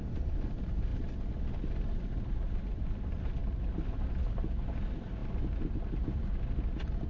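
Vehicle driving along a dirt and gravel road: a steady low rumble of engine and tyres, with a few light clicks and knocks from bumps.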